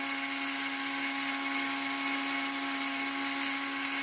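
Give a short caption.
Dremel-type rotary tool running a belt-driven tool post grinder spindle at steady high speed, its grinding point working the jaws of a mini lathe's spinning three-jaw chuck.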